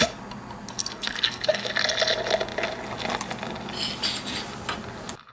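A beer bottle opened with a sharp click, then beer pouring and gurgling into a glass for about four seconds, cutting off abruptly near the end.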